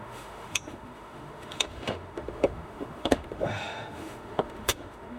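Sharp metallic clicks and knocks, single and in pairs, from a ratchet driving a socket on a long extension bar onto a thermostat housing bolt.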